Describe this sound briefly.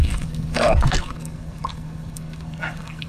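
Hooked smallmouth bass splashing at the water's surface beside the boat as it is grabbed by hand.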